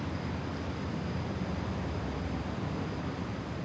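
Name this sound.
traffic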